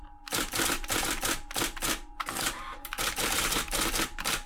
Typing sounds from my IBM Electric Typewriter Model 85 (the 65 and 95 will sound the same, typing mechanism and keyboard are identical between machines) with the typewriter turned on, first 4 snaps are my snapping my fingers followed by flipping both power switches and beginning typing. There are also sounds of the typing element and carriage moving in this recording as well.